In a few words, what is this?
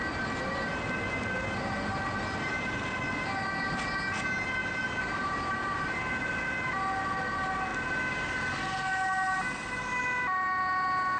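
ambulance siren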